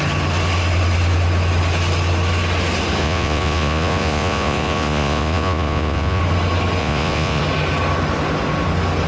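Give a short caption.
Diesel locomotive idling: a steady low engine drone with a thin, constant high whine over it.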